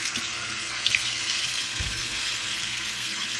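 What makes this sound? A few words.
faucet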